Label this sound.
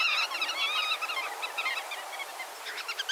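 bird flock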